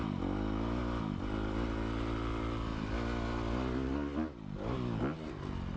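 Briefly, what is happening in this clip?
Honda dirt bike's engine being ridden hard, revving up and falling back again and again with the throttle and gear changes.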